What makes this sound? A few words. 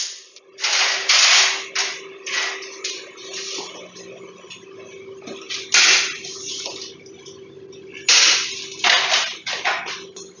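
staple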